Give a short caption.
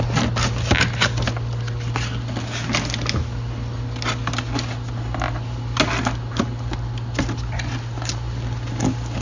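Cardboard toy box being handled and opened: scattered clicks, rustling and tearing of the packaging.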